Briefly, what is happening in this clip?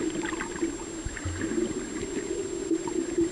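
Muffled underwater water noise picked up by a camera held below the surface while snorkelling, with a few sharp knocks and a faint steady high whine.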